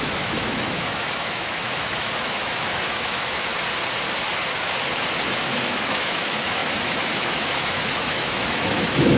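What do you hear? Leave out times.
Thunderstorm: steady rain hissing throughout.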